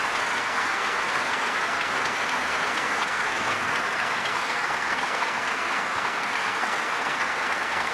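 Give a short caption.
Sustained applause from a seated assembly: many people clapping steadily, without a break.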